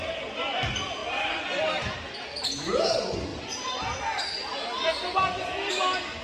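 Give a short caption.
A basketball being dribbled on a hardwood gym floor, with repeated bounces, over the steady chatter of spectators.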